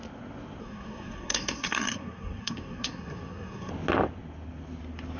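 Small metallic clicks and clinks of needle-nose pliers prying a steel E-clip off an arcade joystick's shaft: a quick cluster of ringing clicks about one and a half seconds in, two single clicks a second later, then a louder brief clatter about four seconds in.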